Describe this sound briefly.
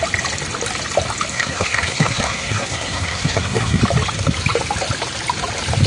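Water trickling and running over rocks, a steady hiss, broken by a few low muffled bumps.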